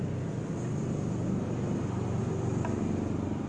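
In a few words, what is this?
rumble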